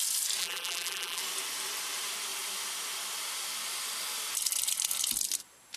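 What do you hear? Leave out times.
Kitchen faucet water running hard into the sink.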